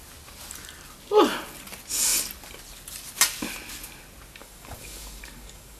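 Close-up eating sounds of a person chewing taco soup with the mouth closed: a short falling tone about one and a half seconds in, a breathy hiss, and a sharp click about three and a half seconds in.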